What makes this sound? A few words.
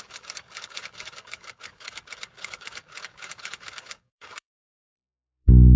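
clicking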